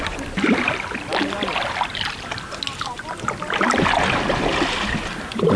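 Canoe paddles dipping and pulling through river water, with soft splashes and knocks at irregular intervals. A brief low vocal sound comes near the end.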